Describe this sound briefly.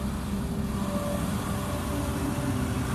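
Caterpillar 312B hydraulic excavator's diesel engine running steadily under working load as it dumps, swings and digs, with a steady hum over a deep rumble that shifts a little as the work changes.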